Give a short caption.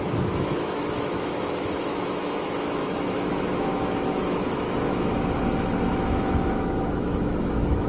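Federal Signal Thunderbolt B-series siren winding down after a full-alert test.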